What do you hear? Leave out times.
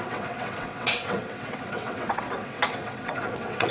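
Cooking preparation sounds.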